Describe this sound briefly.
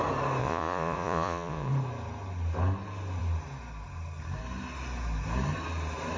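Mercedes-Benz C220 CDI (W203) four-cylinder turbodiesel heard at its exhaust tailpipes, idling steadily.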